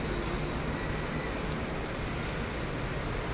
Environmental sounds, Traffic Sound, Binaural recordings, Zoom H4n+ Soundman OKM II